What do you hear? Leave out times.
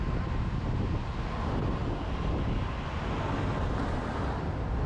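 Steady rumble of a car driving on city roads.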